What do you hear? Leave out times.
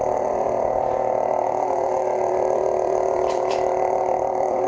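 Lightsaber's Petit Crouton 2.0 sound board playing its steady idle hum through the hilt's speaker, with a few faint ticks scattered through it.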